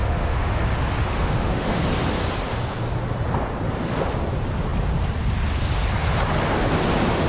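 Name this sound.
ocean waves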